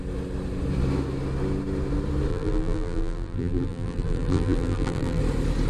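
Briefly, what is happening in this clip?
Kawasaki inline-four motorcycle engine under way, repeatedly revving up in pitch and dropping back as it shifts gears and rolls on and off the throttle.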